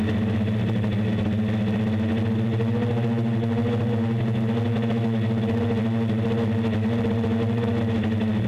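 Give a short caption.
Hexacopter's six brushless motors and 10-inch propellers buzzing in flight.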